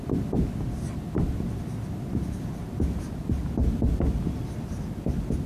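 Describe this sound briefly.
Marker pen writing on a whiteboard: a string of short, irregular strokes and ticks as letters are drawn, with the pen tip tapping the board between them.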